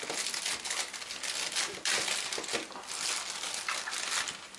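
Clear zip-lock plastic bag crinkling as hands pull it open and handle the small parts inside, in irregular crackles with a sharper one about two seconds in.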